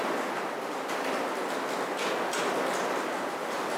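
Steady hiss of room noise, with a few faint clicks.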